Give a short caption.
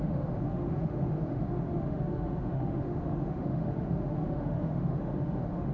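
Steady low rumble of engine and airflow noise inside the cabin of a Boeing 737-700 airliner, unchanging throughout.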